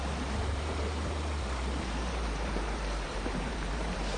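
Shallow river riffle: water rushing steadily over stones, with an uneven low wind rumble on the microphone.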